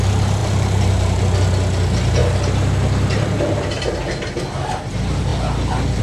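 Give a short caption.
Forklift engine running under load as it pushes a heavy log.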